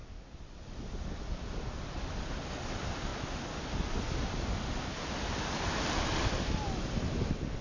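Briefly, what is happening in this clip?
Sea surf washing onto a sandy beach, a steady rushing hiss, with wind buffeting the microphone in a low rumble.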